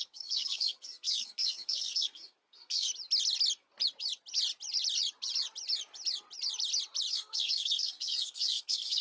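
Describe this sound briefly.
A flock of white-eyes (pleci) twittering.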